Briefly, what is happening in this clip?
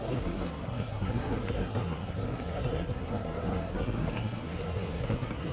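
Steady loud rushing roar of a fast downhill longboard run: wind buffeting the camera's microphone over the rumble of longboard wheels rolling on asphalt.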